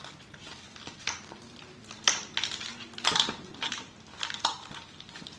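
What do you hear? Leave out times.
Ghee being beaten by hand with ice cubes in a steel plate: ice cubes knock and scrape against the steel in irregular sharp clicks over a soft squelching rub.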